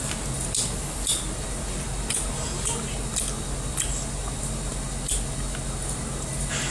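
Chewing a yogurt gummy candy gone hard and very chewy from the fridge: sparse, irregular sharp mouth and teeth clicks, about seven in all, over a faint steady low hum.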